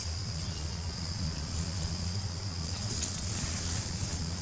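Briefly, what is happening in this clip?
Outdoor ambience of a steady, high-pitched insect drone over a low rumble.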